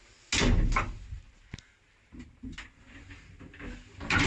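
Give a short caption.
Hinged landing door and doors of an original ZUD passenger lift being opened and shut by hand: a series of bangs, knocks and rattles.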